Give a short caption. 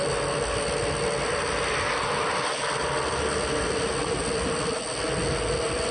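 Road bicycle riding along asphalt, heard from the moving bike: a steady rolling rumble of tyres and drivetrain with road vibration, and a hum that rises slowly in pitch.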